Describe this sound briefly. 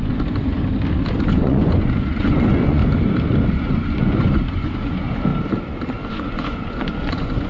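Wind rumbling on a handlebar-mounted camera microphone as a bicycle rolls along a wooden boardwalk, the tyres clicking over the planks. A steady high tone sounds through much of it.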